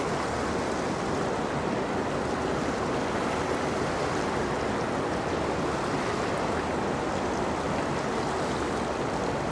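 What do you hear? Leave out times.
Choppy water and a passing ship's wake splashing and lapping in a steady wash, with a faint steady hum from the passing general cargo ship.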